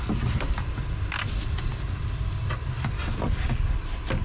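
Scattered clicks and light knocks from gloved hands working the plastic hose connector and plug under a car's coolant reservoir, over a steady low rumble.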